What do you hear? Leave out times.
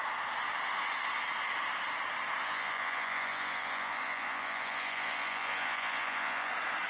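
Boeing 767-300F freighter's twin General Electric CF6 turbofan engines at taxi power: a steady jet rush with a high, even whine.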